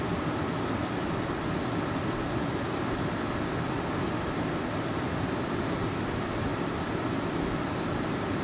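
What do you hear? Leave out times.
Steady rushing of creek water, an even roar that does not change.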